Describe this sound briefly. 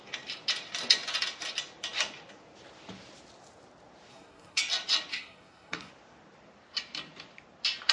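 Bolts, washers and metal rack parts clicking and clinking in irregular clusters as hardware is started by hand into a truck-bed rack's load bar and legs.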